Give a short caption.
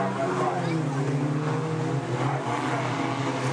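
Several small race cars' engines running hard together as the pack laps the oval, their pitches rising and falling with each car's revs.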